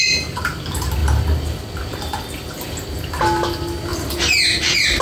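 Red cooking oil dripping and trickling from a tilted pressure cooker into a bowl as it is drained off cooked mutton, with a sharp knock at the start and a few short drips near the end.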